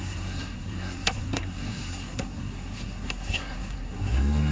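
Boat's outboard motor idling steadily, then about four seconds in the throttle opens and the engine note rises and gets louder as the boat moves off. A couple of light clicks midway.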